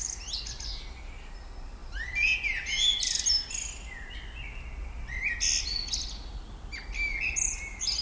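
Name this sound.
bird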